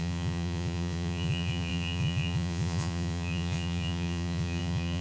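A steady low hum, with faint rapid high squeaky chirps in two short runs, about one and a half and about three and a half seconds in.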